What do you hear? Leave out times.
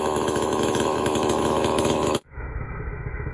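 Chainsaw revved up to full speed and held there.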